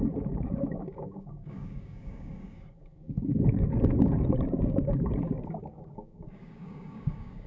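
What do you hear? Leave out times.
Scuba diver breathing through a regulator underwater: a quieter hiss on each inhale.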